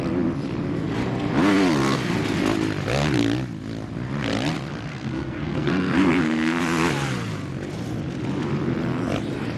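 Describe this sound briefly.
Motocross dirt bikes racing past one after another, their engines revving up and down in pitch as the riders open and close the throttle through corners and jumps.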